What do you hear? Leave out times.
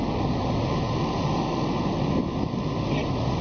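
Steady engine drone of a truck-mounted hydraulic crane at work lifting a load, with a faint steady whine above it.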